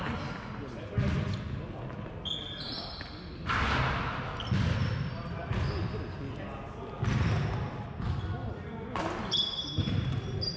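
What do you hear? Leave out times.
Badminton doubles rally on a wooden sports-hall floor: repeated sharp racket strikes on the shuttlecock and footfalls, with many short high squeaks of court shoes on the floor, in a large reverberant hall.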